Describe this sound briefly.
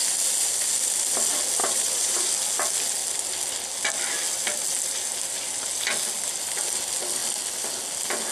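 Bacon, sausage links, pancakes and vegetable hash sizzling on a Blackstone flat-top griddle, with a few sharp taps and scrapes of a metal spatula on the steel.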